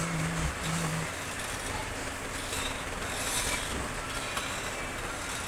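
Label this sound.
packet rustling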